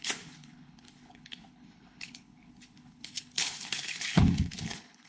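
Crinkling and crackling of plastic wrapping being peeled off a toy ball, with scattered clicks, a louder stretch of crinkling about three seconds in, and a dull thump soon after.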